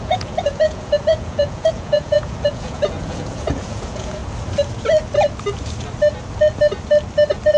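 Nokta Makro metal detector giving short low beeps, two to four a second with a break in the middle, as it is swept along a hedge; the detectorist takes the chatter for a metal fence nearby.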